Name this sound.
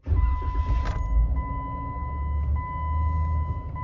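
car engine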